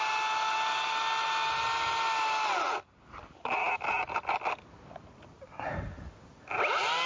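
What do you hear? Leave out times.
Two-stroke chainsaw running at high revs while cutting into a thick pine trunk. Its pitch sags and dips several times as the chain bogs down under load, showing the saw struggling to cut the pine.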